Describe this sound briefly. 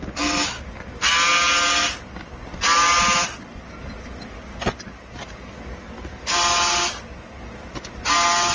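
Small electric screwdriver running in eight short bursts, each at a steady buzzing pitch, as it backs out the hex screws of an RC car's chassis top plate.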